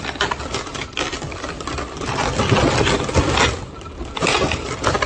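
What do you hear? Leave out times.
Latex twisting balloons being handled.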